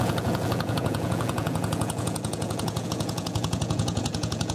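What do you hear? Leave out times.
The engine of a long, narrow wooden motorboat running steadily at speed, giving a fast, even stream of firing pulses.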